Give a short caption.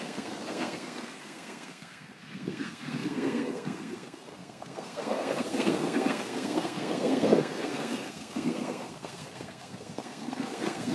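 Wind rushing over the microphone and snowboards sliding and scraping on snow.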